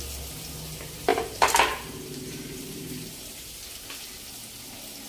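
Sliced onions frying in hot oil in a pan: a steady sizzle, with two louder bursts about a second and a half and one and a half seconds in as more onion goes into the oil, then settling to a quieter frying hiss.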